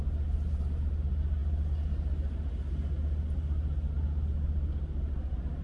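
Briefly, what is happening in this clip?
A car driving on city roads: a steady low rumble of engine and tyres that swells and eases a little.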